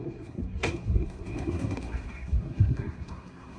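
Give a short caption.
Domestic pigeons cooing at intervals.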